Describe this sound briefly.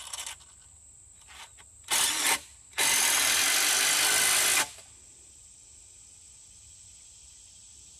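Cordless impact driver driving a 5-inch lag bolt through a ladder rail into a log: a short burst.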